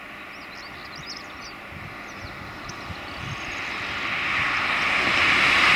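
Airbus A320-232's IAE V2500 turbofan engines at takeoff thrust during the takeoff roll: a distant jet noise that grows steadily louder from about halfway through as the aircraft comes nearer. A few faint bird chirps are heard early on.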